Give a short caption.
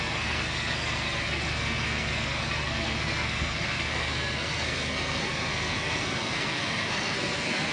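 Sawmill machinery running steadily, a constant mechanical noise with a low engine hum underneath; no cutting into wood is heard.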